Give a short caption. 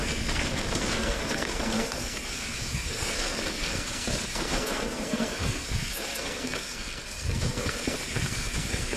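Trek Fuel EX 7 full-suspension mountain bike ridden down a damp dirt trail: tyres rumbling over the ground and the bike knocking and rattling over bumps, with wind rumbling on the microphone.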